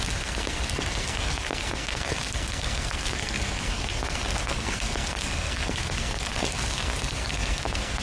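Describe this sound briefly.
Gentle autumn rain falling steadily: a constant hiss with many separate drops ticking sharply on close surfaces.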